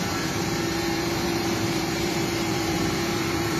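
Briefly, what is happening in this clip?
Macaroni extruder machine running steadily, its electric motor and worm gearbox giving a constant hum over even mechanical noise.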